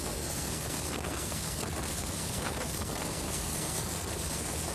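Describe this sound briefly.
Road-travel noise from a vehicle riding close behind a coach bus: a steady low engine drone with wind rushing over the microphone.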